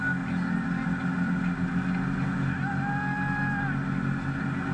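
A towing boat's engine running steadily at speed, under the rush of water and wind. About three seconds in, a brief held high tone sounds for about a second.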